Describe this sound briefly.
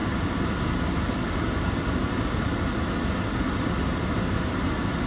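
Steady hum and fan noise inside a parked car's cabin.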